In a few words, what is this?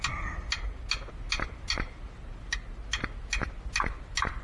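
wrench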